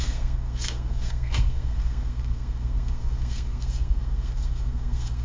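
Pokémon trading cards slid one behind another in the hand, giving a few soft, short swishes, over a steady low hum.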